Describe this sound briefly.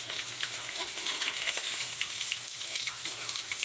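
Fish frying in hot oil: a dense, steady crackle and sizzle.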